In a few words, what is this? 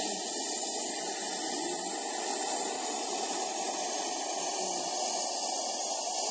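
model jet turbine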